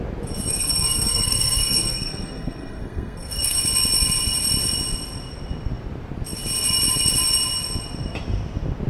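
Altar bells (sanctus bells) rung in three separate peals of about two seconds each, with a bright, high ringing. They mark the elevation of the chalice at the consecration.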